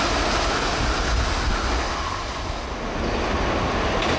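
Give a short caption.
Meitetsu electric express trains passing at high speed, wheels clattering over the rails.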